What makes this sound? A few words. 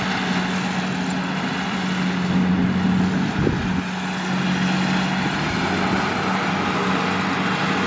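combine harvester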